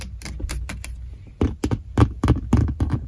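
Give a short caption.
Long fingernails tapping and scratching quickly on a Ford Mustang's leather steering wheel and interior trim, a dense run of light clicks and scrapes.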